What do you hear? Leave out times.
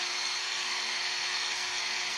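Work Sharp Ken Onion Edition belt sharpener running steadily, its motor's even whine under the hiss of a steel chisel ground against the abrasive belt.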